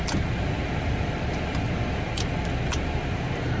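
Steady low rumble of a car heard from inside the cabin, with a few faint ticks.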